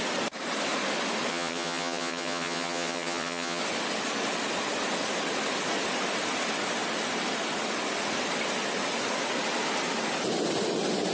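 Rushing water of a rock waterfall, a steady hiss-like roar. It drops out briefly about half a second in, and turns louder and fuller near the end.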